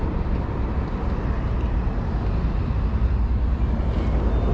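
Steady noise of a moving vehicle on the road, with a heavy low wind rumble on the microphone.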